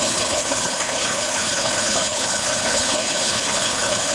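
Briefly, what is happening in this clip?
Engine-driven portable band sawmill running steadily while its blade saws through rambutan wood.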